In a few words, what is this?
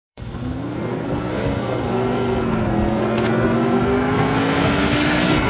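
motorbike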